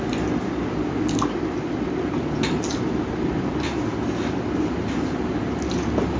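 Close-up eating sounds: cooked rice and spinach squished together by hand on a steel plate and chewed, with a few short wet clicks and smacks scattered through, over a steady low hum.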